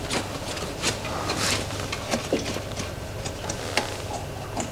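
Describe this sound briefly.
Microfiber cloth rubbing over the plastic headlight lens and black surround of a BMW R1250GS, cleaning it with an alcohol-based cleaner.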